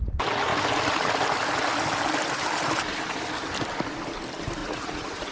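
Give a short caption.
Wind buffeting the microphone.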